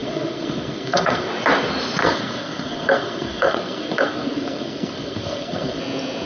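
A table tennis ball bounced six times, in two quick sets of three about half a second apart, as a player readies to serve.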